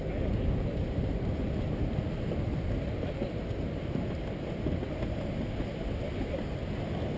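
Steady low rumble of wind buffeting a bicycle-mounted camera's microphone, mixed with bicycle tyres rolling over the bridge deck while riding.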